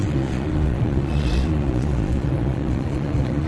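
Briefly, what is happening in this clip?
Steady low background rumble with a faint even hum, unchanging throughout, with a few faint short higher sounds scattered through it.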